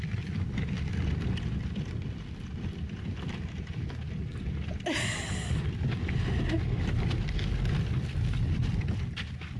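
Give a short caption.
Kayak trolley wheels rolling over sandy gravel: a low, crackly rumble that eases off as the cart moves away and grows again as it comes back.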